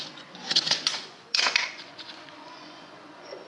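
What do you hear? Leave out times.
Sharp metallic clanks and ringing knocks of tools against a diesel cylinder head and its valve springs while the springs and keepers are being fitted.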